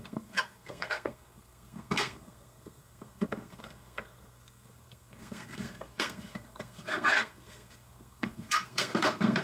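A kitchen knife cutting rolled-flat bread into strips on a small cutting board: irregular taps of the blade against the board and soft rasping scrapes.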